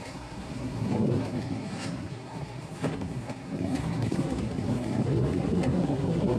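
Wind buffeting the phone's microphone over the rumble of a vehicle driving on an unpaved dirt road, with a few sharp knocks from bumps. It grows louder about halfway through.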